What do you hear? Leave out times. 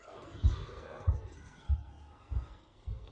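A long, loud, wavering cry.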